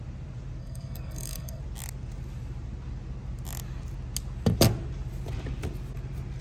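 Hand crimping tool squeezed onto a blue female spade terminal on a wire: a louder click about four and a half seconds in, amid light clicks of the wires being handled, over a steady low hum.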